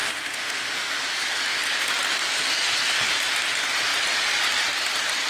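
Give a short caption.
Model train freight cars rolling past on the layout's track: a steady rolling hiss of small wheels on rail with clicking over the rail joints.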